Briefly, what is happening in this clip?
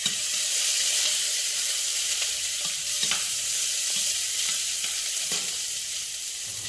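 Sliced onions frying in hot vegetable oil in a stainless steel pot: a steady sizzle, broken by short clicks and knocks as the onions are tipped in and stirred with a metal spoon.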